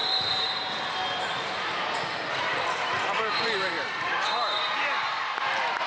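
Volleyball tournament hall ambience: a crowd of voices echoing in a large gym, with volleyballs being struck and sneakers squeaking on the hardwood courts.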